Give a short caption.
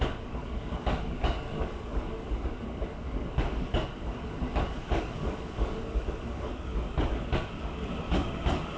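The Train Suite Shiki-shima luxury sleeper train (JR East E001 series) rolling past a station platform: a steady low rumble.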